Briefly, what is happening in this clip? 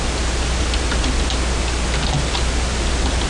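A few scattered keystrokes on a computer keyboard, typed slowly one at a time over a faint steady low hum.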